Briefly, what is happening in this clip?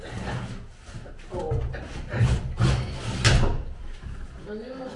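A heavy marine diesel engine, not running, being shoved and levered along wooden planks: repeated wooden knocks and scrapes, with low voices among them.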